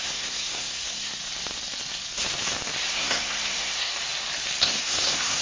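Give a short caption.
Food stir-frying in hot pork lard in a pan.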